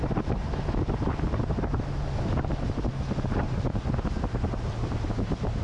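Strong wind buffeting the microphone, a loud rushing flutter, with a low steady hum underneath.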